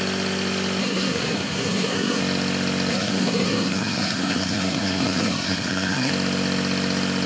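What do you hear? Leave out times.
Takeuchi TB015 mini excavator's diesel engine running steadily, its note shifting several times as the machine is worked.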